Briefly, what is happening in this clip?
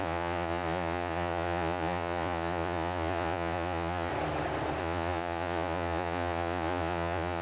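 Steady cabin noise of a Boeing 737-800 at cruise altitude: the even rush of air along the fuselage and the drone of its jet engines, with a few faint steady hums under it.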